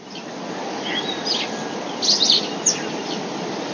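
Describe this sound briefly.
Outdoor nature ambience fading in.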